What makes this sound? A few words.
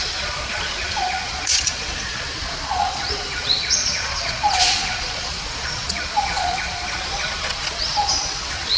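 animal call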